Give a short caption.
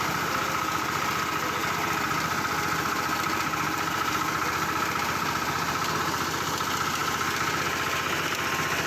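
Walk-behind petrol-engine reaper running steadily at constant speed while its cutter bar mows through standing wheat.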